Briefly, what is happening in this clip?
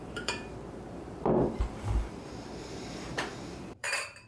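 Wine glasses handled on a wooden table.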